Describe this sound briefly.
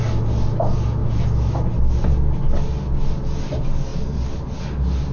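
Whiteboard duster rubbing across the board in quick repeated wiping strokes, with a few short squeaks, as writing is erased.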